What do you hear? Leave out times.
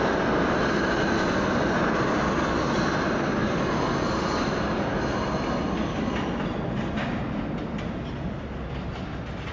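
New York City 7 line subway train running by.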